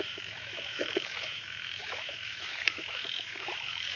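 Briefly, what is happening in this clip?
A chorus of frogs calling, a steady dense pulsing chorus throughout, with scattered short clicks and rustles of movement through wet grass.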